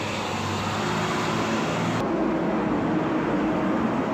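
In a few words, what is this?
garbage truck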